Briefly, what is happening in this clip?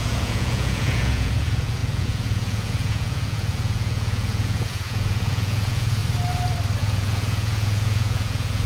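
Motorcycle engine running steadily while riding slowly along a wet, waterlogged street.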